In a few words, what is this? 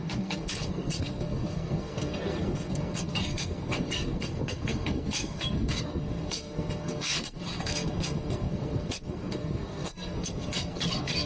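hammer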